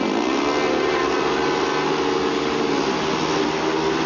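Several speedway motorcycles, 500cc single-cylinder engines, revving hard together on the start line as the riders wait for the tapes to rise. The revs climb just after the start and are then held steady at a high pitch.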